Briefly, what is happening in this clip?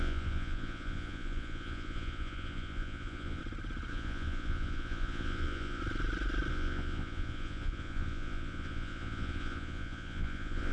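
Enduro motorcycle engine running close up while riding a rough trail.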